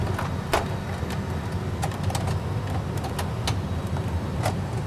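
Steady low rumble of an Airbus A320 full-flight simulator's engine and rolling sound, with the jet taxiing at idle thrust as it lines up on the runway. Scattered sharp clicks come through it at irregular intervals.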